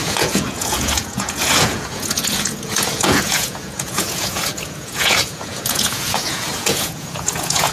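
Bare hands patting, smearing and smoothing wet mortar onto brickwork, giving faint, irregular pats, scrapes and gritty crunches.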